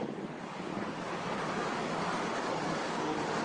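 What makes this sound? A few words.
waves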